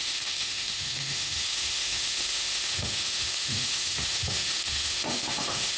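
Chopped onion sizzling in hot oil in a nonstick frying pan, with a wooden spatula scraping and knocking against the pan as it is stirred, the knocks coming more often in the second half.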